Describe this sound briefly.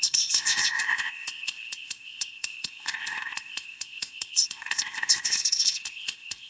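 Frog chorus.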